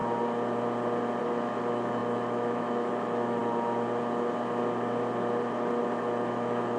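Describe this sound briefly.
Steady hum holding several constant tones at once.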